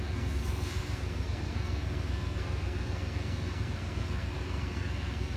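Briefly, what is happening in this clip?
Amtrak passenger train rolling past at trackside, a steady low rumble of wheels and cars on the rails.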